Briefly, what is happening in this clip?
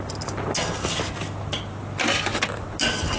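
Metal tongs clacking and clinking against the grill's wire grate and an aluminium foil pan as tortillas are lifted off.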